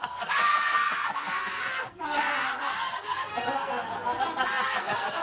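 Several men laughing and snickering, without a break.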